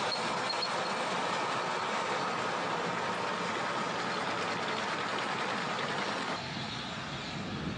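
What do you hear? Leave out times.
M1 Abrams tanks on the move, the gas-turbine engine running with a steady whine over the noise of the running gear, in several clips spliced together.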